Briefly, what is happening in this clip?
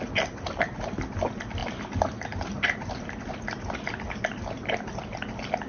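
Old golden retriever chewing and licking.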